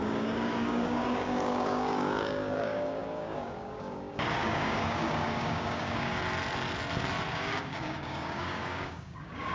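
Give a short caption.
Cars launching and accelerating hard down a drag strip, their engines revving up in rising pitch and dropping back at each gear change. The sound changes abruptly several times, from one car's run to another's.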